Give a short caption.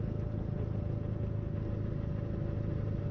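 Snowplough vehicle's engine running steadily, a low hum with a steady whine above it, unchanging throughout.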